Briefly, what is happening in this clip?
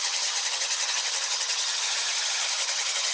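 Turbocharged International Harvester farm tractor's diesel engine running flat out under load while pulling a weight-transfer sled: a loud, steady, rapid clatter.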